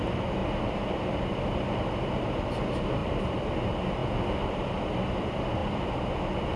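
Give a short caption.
Steady tyre, road and wind noise heard from inside a car cruising on a motorway at about 105 km/h.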